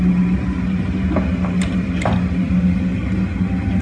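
Sewing machine motor humming steadily while the needle is idle, with a few light clicks around the middle as the fabric is handled.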